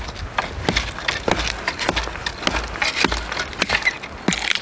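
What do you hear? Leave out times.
Hatchet chopping into a thin trunk of dead standing spruce.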